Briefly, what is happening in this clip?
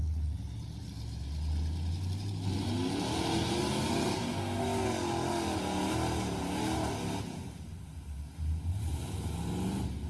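Pickup truck engines revving hard in a mud bog, the pitch climbing and falling again several times as the trucks power through deep mud.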